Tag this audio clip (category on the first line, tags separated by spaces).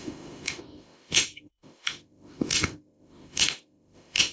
Sound effects > Other mechanisms, engines, machines
Gun Foley Pistol